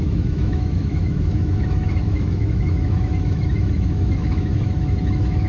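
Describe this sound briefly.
Steady jet-engine and rolling rumble heard inside the cabin of a Boeing 777-300ER moving along the ground.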